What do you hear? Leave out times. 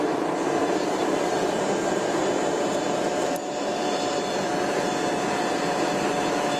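Airliner takeoff heard inside the cabin: the Boeing 737-800's jet engines run at takeoff power with a slowly rising whine, over a rapid rhythmic rattle of the wheels on the runway.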